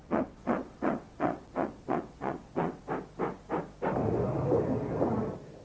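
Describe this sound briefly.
Steam locomotive: a steady hiss of steam.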